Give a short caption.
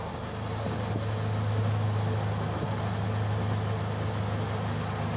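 Riding on board an open-sided motor vehicle: the engine hums steadily with road and wind noise.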